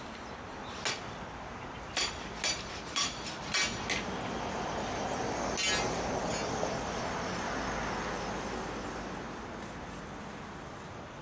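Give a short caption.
A series of about six sharp clicks and knocks.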